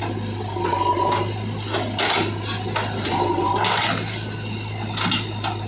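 Diesel engine of a JCB 3DX backhoe loader running steadily while soil is tipped from its bucket into a tractor trolley. There are two loud rushes of falling earth about two and four seconds in, and a smaller one near the end.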